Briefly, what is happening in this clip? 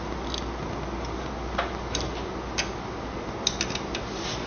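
Light, scattered clicks and taps of plastic and metal as fingers handle the side cooling fan on a 3D printer's hotend carriage.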